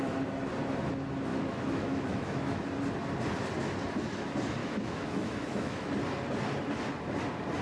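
Freight cars of a CN manifest train, mostly autoracks, rolling steadily past at close range: a continuous rumble of steel wheels on rail with a low hum and repeated clicks as the wheel sets cross the rail joints.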